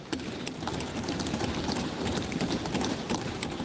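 Members of parliament thumping their wooden desks in approval: a dense, irregular patter of many overlapping knocks.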